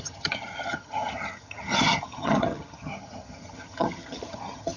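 A few light knocks and clicks from hands repositioning a timing belt on the pulleys of an engine. The loudest is about two and a half seconds in and another comes about four seconds in.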